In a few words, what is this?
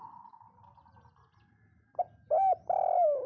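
dove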